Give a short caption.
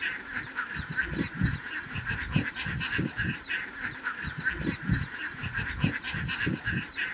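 A large flock of domestic ducks quacking, many calls overlapping into a continuous chorus, with frequent low thumps underneath.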